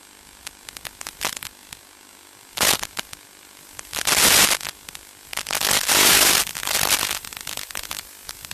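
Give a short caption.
Radio static from an analog FPV goggle receiver: a steady low hiss broken by bursts of crackling.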